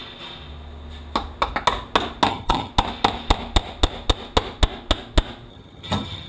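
Small red-handled hammer tapping on a 4F27E automatic transaxle during teardown: about sixteen sharp strikes in a steady rhythm of roughly four a second, then one lone knock near the end.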